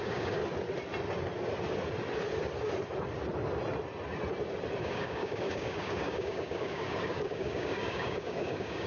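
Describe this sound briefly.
Freight cars of a long train rolling past close by: a steady rumble of steel wheels on rail, broken by repeated clicks and clacks as the wheels cross rail joints.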